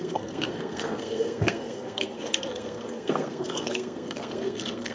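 Cereal being eaten from bowls of milk: scattered light clicks of spoons against the bowls, with wet slurping and dripping of milk.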